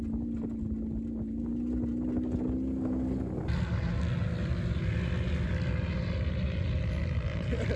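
Mid-mounted turbocharged Honda F20B engine of a CRX running at a steady speed, heard from inside the cabin while driving on sand. About three and a half seconds in it cuts sharply to a louder, rougher rumble.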